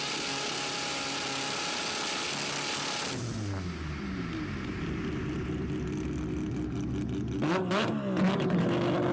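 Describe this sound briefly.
Turbocharged 20B three-rotor rotary engine of a drag-racing Mazda6 SP revving up and down, heard in several spliced clips that cut off suddenly.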